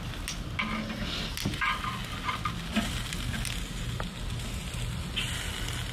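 Metal tongs clicking and scraping on the cooking grate of a Big Green Egg ceramic kamado grill as eggplant slices are turned, with a series of sharp clicks in the first four seconds. The eggplant slices are sizzling over the charcoal, with a short hiss near the end.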